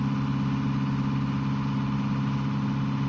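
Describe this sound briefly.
A sailboat's auxiliary engine running at a steady speed: a constant low drone that does not change in pitch or loudness.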